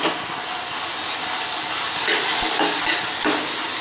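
Buttered sweet corn kernels sizzling in a steel pan while a metal spoon stirs and tosses them. There are a few sharp clinks of the spoon against the pan, near the start and again about two to three and a half seconds in.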